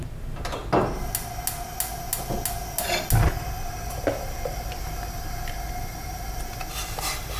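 Kitchen clatter of pots, a saucepan and a blender jar at a gas stove. A quick run of light clicks comes at about three a second, then a soft low thump, then a few more clicks and rustling near the end as the blender jar is tipped over the saucepan.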